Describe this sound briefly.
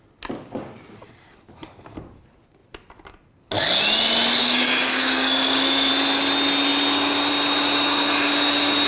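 Countertop blender blending soaked cashews, lemon juice and tahini into a thick hummus.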